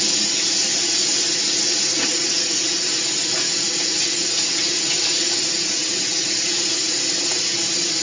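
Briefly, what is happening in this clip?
Kitchen faucet running steadily into a sink, the stream splashing over a cat's fur as it is washed.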